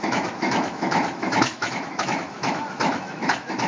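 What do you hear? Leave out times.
Class 20 diesel locomotive's English Electric eight-cylinder engine idling after a cold start, a rapid, uneven pulsing beat with the exhaust chuffing from the roof stack.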